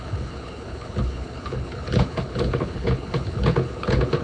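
Screwdriver turning a powerhead hold-down screw home on a 1958 7.5 hp outboard: a run of quick, irregular clicks starting about a second in.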